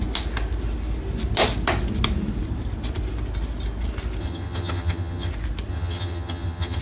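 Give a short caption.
Hands working a ball of stiff dough, pressing and turning it between the palms, with scattered sharp clicks and taps.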